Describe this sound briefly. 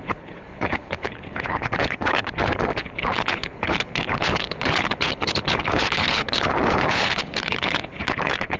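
Wind buffeting the microphone of a bicycle-mounted camera on a downhill ride into a headwind.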